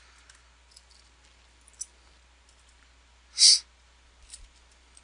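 A few faint computer mouse clicks in a quiet room, with one short louder hiss about three and a half seconds in.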